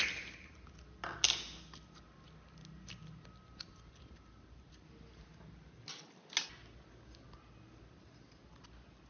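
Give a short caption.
Plastic slime tub being opened.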